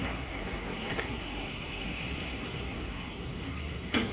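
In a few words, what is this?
pressure gauge fitting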